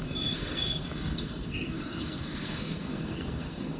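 Several short, high bird chirps over a steady low rumble of wind on the microphone.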